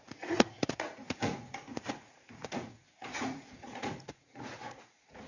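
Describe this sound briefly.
Footsteps on a wooden staircase.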